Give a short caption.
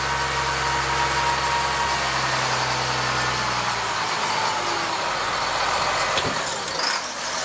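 Caterpillar 3126 inline-six turbo diesel in a Sterling dump truck running at raised speed.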